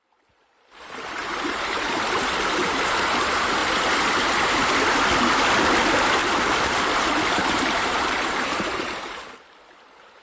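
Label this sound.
water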